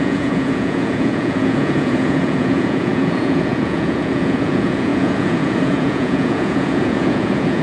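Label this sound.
train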